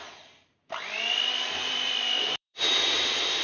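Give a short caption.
Electric hand mixer with twin wire beaters beating chocolate cake batter.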